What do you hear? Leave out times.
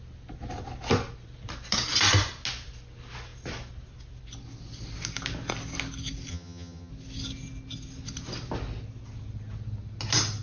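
Small hand-work noises at a bench: scattered clicks and scrapes.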